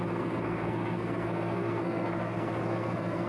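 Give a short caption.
Vintage tractor engine running steadily on the road, heard from on board.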